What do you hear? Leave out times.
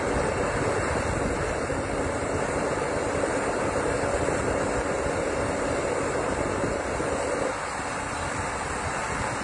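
Çukurova JMAC 888 backhoe loader's diesel engine running under hydraulic load as the backhoe arm digs soil.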